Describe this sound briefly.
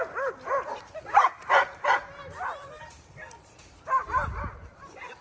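Nine-month-old German Shepherd barking again and again during protection bite work, mixed with men's voices.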